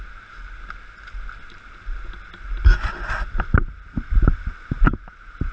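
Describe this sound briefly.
A shallow rocky stream babbling steadily over stones.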